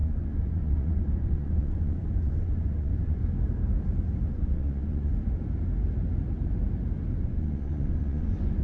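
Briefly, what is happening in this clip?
Steady low road hum inside a car cruising on a highway: tyre and road noise with a low rumble, unchanging throughout.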